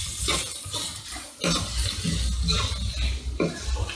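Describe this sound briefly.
Sliced red onions frying in oil in a pan, stirred and tossed with a spatula: several scraping strokes of the spatula against the pan over a light sizzle.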